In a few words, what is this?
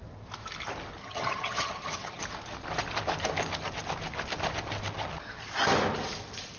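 crying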